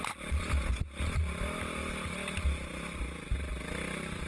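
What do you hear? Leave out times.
Dirt bike engine running hard and revving up and down, with heavy wind buffeting on the microphone. Several sharp clattering knocks come through as the bike rattles over bumps.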